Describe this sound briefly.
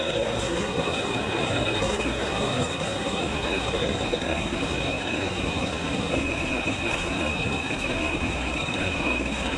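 Class 20 diesel locomotives, with English Electric 8SVT engines, hauling a train slowly out of the station: a steady engine and wheel rumble with steady high-pitched whistling tones over it.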